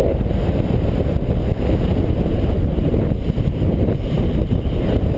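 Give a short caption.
Airflow rushing loudly over the microphone of a camera on a paraglider in flight, a steady rush that swells in stronger gusts several times.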